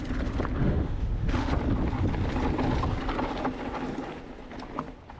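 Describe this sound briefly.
Mountain bike riding fast down a dirt trail: wind buffeting the microphone, tyres on loose dirt and the bike rattling and knocking over bumps.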